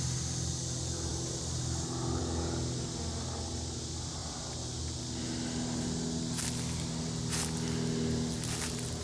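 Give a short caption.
Summer woodland insects.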